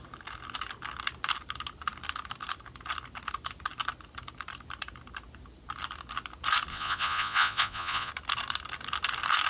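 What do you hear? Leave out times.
Original Rubik's-brand 3x3 cube being turned fast by hand in a solve: plastic layers clicking and clacking in bursts of quick turns with short pauses.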